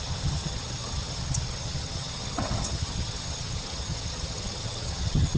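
Steady high-pitched chirring of crickets. Low rumbles of wind on the microphone come in near the end.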